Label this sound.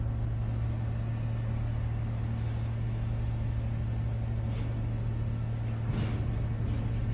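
ship engine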